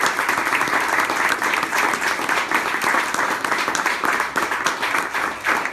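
A small roomful of people applauding, a steady, dense clapping.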